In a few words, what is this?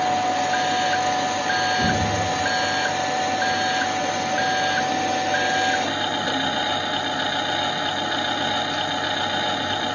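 RC truck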